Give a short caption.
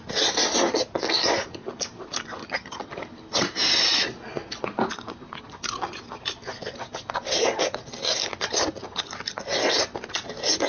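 Close-miked eating of bone marrow: slurping and sucking the soft marrow out of hollow bone sections, with wet chewing and lip smacks between.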